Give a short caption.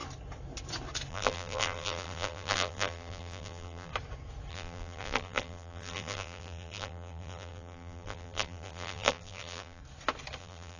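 Jeep Wrangler engine idling as a steady low hum, under scattered clicks and rattles of cables, plug connectors and plastic dash trim being handled as the wires are pushed through an opening in the dash.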